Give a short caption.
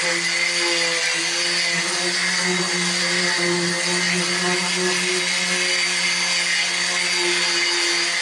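Handheld corded power tool sanding back the painted roof of a Toyota Coaster bus, its motor running steadily with an even hum.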